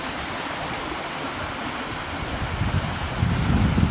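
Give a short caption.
Steady rushing hiss of water pouring from a culvert outfall into a canal.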